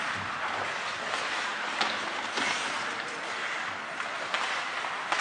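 Ice hockey play: skate blades scraping and carving the ice in a continuous hiss, with sharp clacks of sticks and puck scattered throughout.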